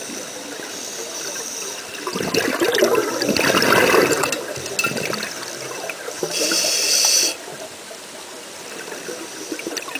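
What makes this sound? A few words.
scuba bubbles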